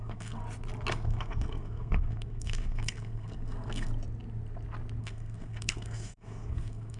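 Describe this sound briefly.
Close-miked chewing and mouth smacking of a person eating rice with dal and curry by hand, with many short wet clicks, over a steady low hum.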